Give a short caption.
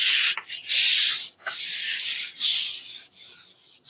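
Bare hands rubbing and smoothing a large sheet of paper over a gel printing plate, pressing it down so it lifts the paint.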